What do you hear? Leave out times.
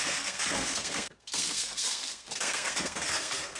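Scrap copper tubing being unloaded by hand: coils and short lengths of copper pipe and foam-insulated line set scraping, rustling and clattering against each other, in bursts with short pauses.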